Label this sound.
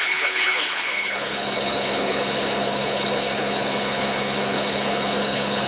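aircraft engine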